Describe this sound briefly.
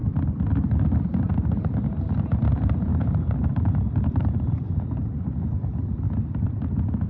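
Aerial fireworks shells bursting in rapid succession.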